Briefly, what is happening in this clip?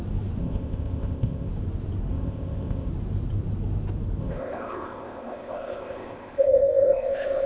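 Inside a Mercedes-Benz car driving in the rain.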